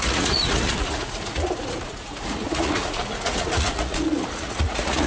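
Domestic pigeons cooing in a loft, low repeated coos, with a few short flurries of wing flaps as birds take off and land.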